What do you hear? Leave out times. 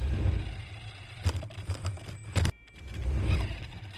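Radio-controlled car driving with the camera riding on it: low rumble and a few sharp knocks from the wheels over the ground.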